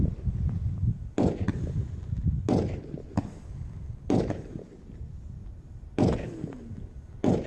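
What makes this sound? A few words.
firework cake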